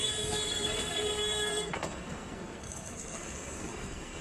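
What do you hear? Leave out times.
Roadside street noise: traffic running steadily.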